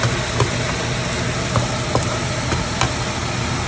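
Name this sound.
frying food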